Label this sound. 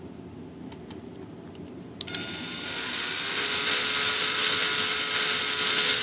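power tool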